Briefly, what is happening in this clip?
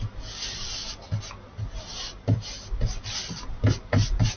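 Hands pressing and dabbing a paper towel laid over wet acrylic paint on paper, blotting off excess paint: soft rustling and rubbing of the paper.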